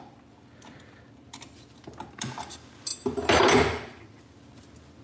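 Metal hand tools clinking and clattering on a workbench beside an engine casing: a few light clicks and taps, then a louder metallic clatter with a short ring about three and a half seconds in, as a steel pry bar is put down and pliers are taken up.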